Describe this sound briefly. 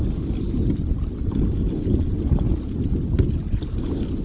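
Wind buffeting an action camera's microphone on a kayak.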